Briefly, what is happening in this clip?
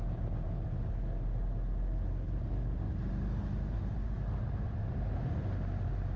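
2015 Harley-Davidson Dyna Low Rider's Twin Cam V-twin engine running hard on track from a bike-mounted camera, with wind rush over the microphone.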